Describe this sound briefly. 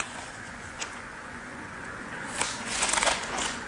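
Thin Bible pages leafed through by hand: a few light page flicks.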